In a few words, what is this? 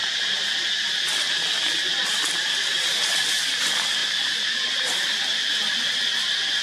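insects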